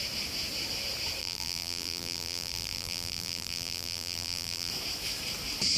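Crickets chirping, a steady high pulsing trill. Near the end it gets louder and a low rushing noise joins in.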